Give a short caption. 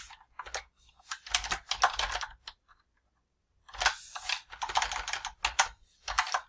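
Typing on a computer keyboard: bursts of quick key clicks.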